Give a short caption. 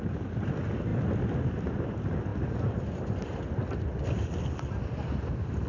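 Steady wind rumble buffeting the microphone on a boat in rough open sea, with a few faint knocks.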